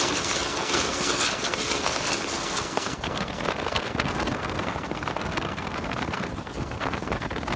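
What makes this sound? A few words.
train whistle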